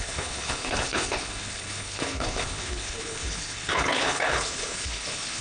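Filet mignon steaks frying in oil and butter with herbs, a steady sizzle from the pan. A sharp knock at the very start comes as garlic cloves are crushed under a knife blade on a board. A few light knocks follow, and there is a brief, louder burst about three and a half seconds in.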